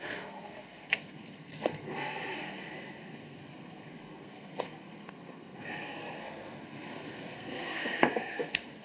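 Hushed operating-room sound over a steady hiss, with a few light clicks and soft rustling as surgical instruments and gowns are handled. The clearest clicks come about half a second in, about one and a half seconds in, midway, and twice near the end.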